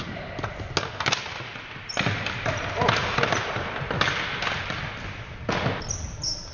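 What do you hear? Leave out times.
Ball hockey play on a gym's hardwood floor: a string of sharp clacks and knocks from sticks striking the ball and the floor, and the ball bouncing, with players' voices calling out in the hall.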